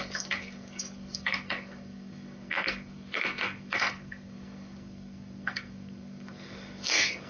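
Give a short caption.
Small metal clicks and snaps of a steel brake cable and a hand tool being worked at a bicycle's cantilever brake.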